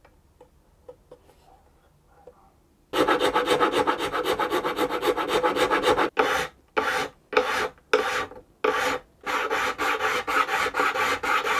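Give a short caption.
A hand file rasping along the edge of a violin's fingerboard, trimming it down.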